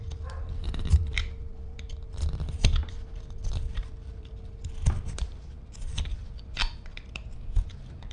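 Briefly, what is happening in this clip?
Carving knife slicing and shaving hard black locust (Robinia) wood in short, irregular strokes, each cut a crisp scrape.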